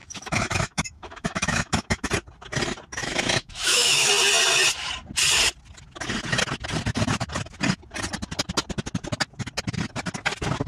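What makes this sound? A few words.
power tool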